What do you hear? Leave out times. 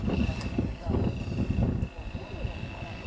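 Indistinct voices of people talking, with a faint, steady high-pitched engine whine from a radio-controlled model plane flying in to land.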